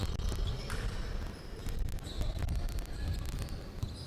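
Basketball bouncing on a hardwood court, with short high squeaks of sneakers, over a steady low rumble.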